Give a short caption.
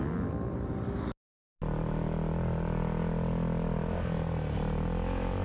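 2018 Yamaha YZ250F's 250 cc four-stroke single-cylinder engine running, pitch rising and falling with throttle as the bike is ridden.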